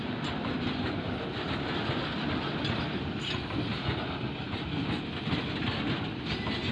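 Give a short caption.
A string of railway oil tank wagons rolling past close by.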